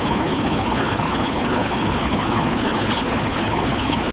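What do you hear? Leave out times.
Fire trucks' engines running steadily, a continuous low drone.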